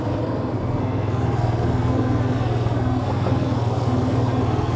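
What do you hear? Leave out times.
ATV engine running at a steady speed, a low drone.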